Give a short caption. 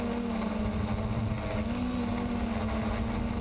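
Motor and propeller of a radio-controlled model aircraft, heard through its on-board camera: a loud, steady drone whose pitch wavers slightly, over wind rush.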